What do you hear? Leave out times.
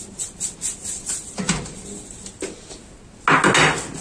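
Plates and dishes clinking and knocking as they are handled: a few scattered knocks.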